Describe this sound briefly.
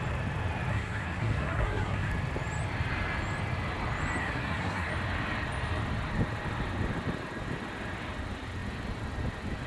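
Jet airliner engines rumbling, with a faint steady whine over the deep noise.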